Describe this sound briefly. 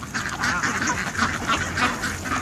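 A flock of ducks and geese quacking and honking over one another without a break, a busy clamour of birds crowding in to be fed bread.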